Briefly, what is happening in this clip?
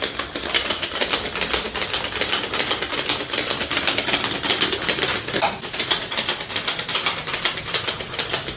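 Twelve-legged Strandbeest-style walking robot made of wooden craft sticks walking, its stick legs and linkages clicking and clattering rapidly against the floor and each other in a dense, continuous patter.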